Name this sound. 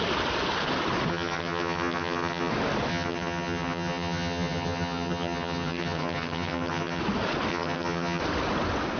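waves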